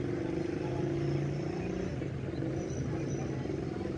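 A vehicle engine running steadily, loudest about a second in, with voices in the background.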